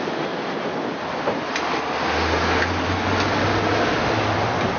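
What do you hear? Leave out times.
Steady outdoor road-traffic and wind noise.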